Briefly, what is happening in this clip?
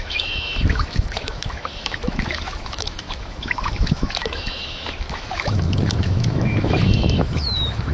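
Red-winged blackbirds singing, their short buzzy trilled songs coming several times among scattered small clicks.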